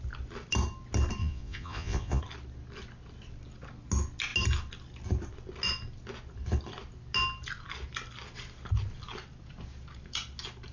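A metal spoon clinking against a glass bowl as food is scooped, about a dozen irregular clinks, several with a brief ringing tone, with soft chewing between them.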